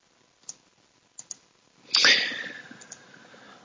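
A single sharp computer mouse click about halfway through, dying away within half a second, with a few much fainter ticks before and after it.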